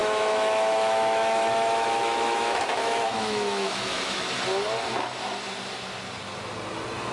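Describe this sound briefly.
Ford Focus RS MK3's turbocharged 2.3-litre four-cylinder with a Milltek sport exhaust, running under load on a chassis dyno.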